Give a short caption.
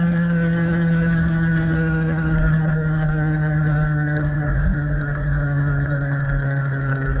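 Motorcycle engine running under way while riding.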